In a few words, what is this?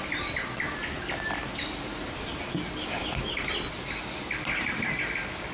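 spoon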